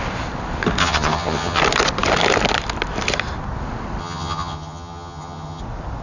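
A foil snack bag crinkling and rustling for a couple of seconds as chips are taken out of it, then quieter.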